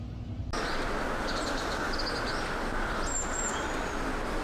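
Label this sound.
stream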